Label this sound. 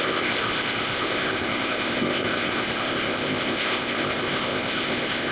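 static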